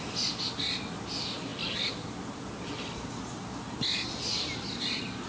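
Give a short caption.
Backyard birds chirping, with many short high chirps and calls in quick succession throughout, over a steady low background rumble.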